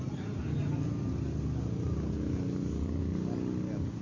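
A motor vehicle's engine running steadily, a low rumble.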